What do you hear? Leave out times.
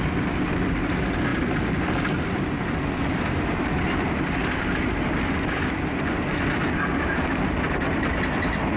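Jet airliner rolling out on the runway after landing, heard from inside the cabin: a steady rumble from the wheels, engines and airframe, slowly easing as the plane slows.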